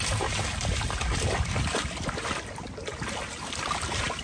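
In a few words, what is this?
water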